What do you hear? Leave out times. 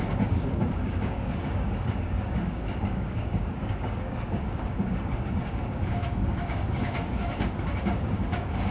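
MBTA Green Line light-rail train running on the rails, heard from inside the car.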